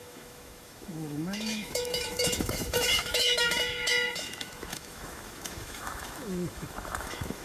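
A metal bell hung on grazing cattle clanking repeatedly for a couple of seconds, in the first half.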